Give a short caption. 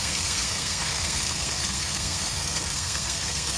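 Tofu cubes frying in oil in a nonstick wok over low heat: a steady sizzle.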